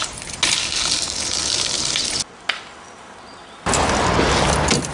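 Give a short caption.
BMX bikes riding: tyres rolling over pavement and dirt with rattling from the bikes, broken by several sharp knocks of hops and landings, with a couple of quieter stretches.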